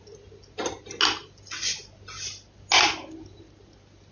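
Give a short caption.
A spoon clicking against a bowl as mayo sauce is scooped out and drizzled.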